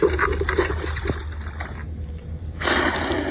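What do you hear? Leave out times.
Light clicks and scrapes from a hand-held plastic bucket of live crabs and shrimp.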